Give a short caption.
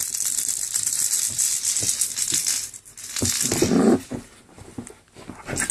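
Puppies playing with toys on a blanket: a long stretch of scuffling and rustling.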